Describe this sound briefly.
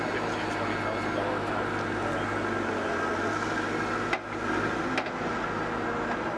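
Mobile excavator running with a steady drone and a whine as its tiltrotator arm is worked, with crowd chatter behind.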